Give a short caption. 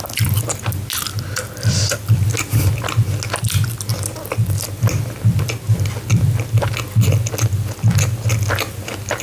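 Close-miked eating of steamed momos dipped in chili chutney.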